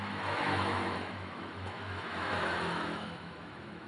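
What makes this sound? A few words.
passing vehicle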